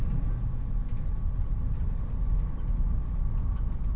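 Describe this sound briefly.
2004 GMC Savana 3500 box van on the move: a steady low rumble of engine and road noise, with a faint high whine.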